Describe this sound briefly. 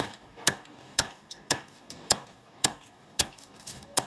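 Knife chopping pork on a cutting board.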